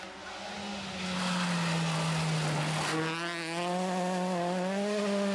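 Rally car engine working hard as the car approaches on a loose gravel stage; its note sags about one and a half seconds in and then climbs again under power. A hiss of tyres and gravel spray comes with it.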